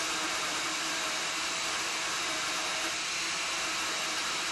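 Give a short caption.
Waring Margarita Madness countertop blender running at full power with a loud, steady whir as it churns a thick frozen fruit and oat mix.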